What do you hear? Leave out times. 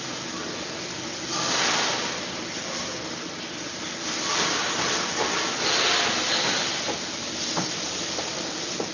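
Pressure-washer spray hissing against a semi truck, the spray swelling and easing in stretches as the wand moves, over a steady low hum.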